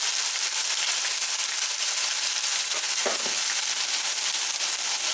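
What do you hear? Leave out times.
Hot oil sizzling steadily in a kadai as slit green chillies, ginger paste and freshly added ground cumin, coriander and turmeric fry in it.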